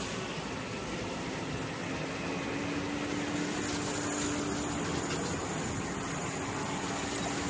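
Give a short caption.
JCB Fastrac tractor engine running steadily under load as it pulls a bale stacker, a steady hum that rises slightly in pitch, over a constant rush of noise.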